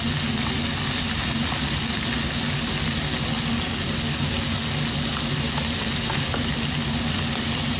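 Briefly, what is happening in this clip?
Battered prawns deep-frying in a pot of hot oil: a steady sizzle with a few sharp pops, over a low steady hum.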